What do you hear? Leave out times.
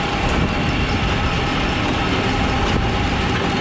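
Hay wagon rattling as it is towed across a field behind a New Holland 570 small square baler, with the baler and the Case IH Maxxum 5140 diesel tractor running at working speed. A steady, loud mechanical clatter throughout.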